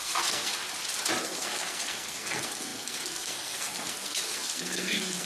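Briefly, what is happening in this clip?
Steak sizzling steadily in a hot pan as it is pan-seared, with a few faint clicks.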